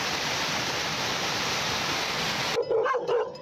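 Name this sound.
rain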